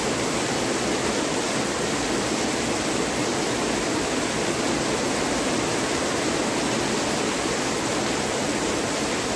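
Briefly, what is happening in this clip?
Heavy rain pouring down steadily, a dense even hiss with no thunder or lulls.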